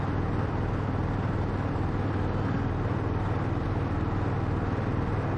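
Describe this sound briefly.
Miniature Class 91 replica locomotive running along its track, a steady mechanical hum with running noise.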